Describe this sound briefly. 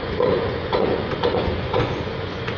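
Dump truck tipping a load of sand, its engine running under the hiss of sand sliding off the raised bed.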